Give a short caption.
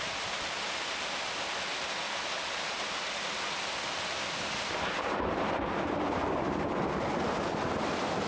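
Heavy thunderstorm downpour hissing steadily.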